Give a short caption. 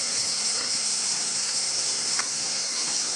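Wood campfire burning in a fire pit, with a few sharp crackles and pops scattered over a steady high-pitched hiss of the surroundings.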